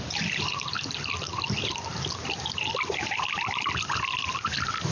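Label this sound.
water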